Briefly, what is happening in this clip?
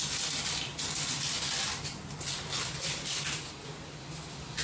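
A ladle stirring and knocking in a wide pan of simmering fish broth.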